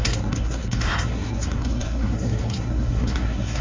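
Low steady room hum with a few faint, soft clicks and rustles.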